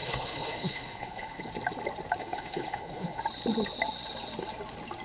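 Underwater sound through a diving camera's housing: a steady watery hiss with scattered small crackles and a short bubbling gurgle about two-thirds of the way in.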